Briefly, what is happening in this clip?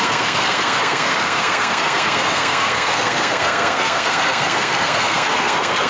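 Modified underbone motorcycle engine held at high revs for a test run, a loud steady mechanical buzz with small rises and dips.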